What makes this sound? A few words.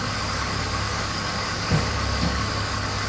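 machine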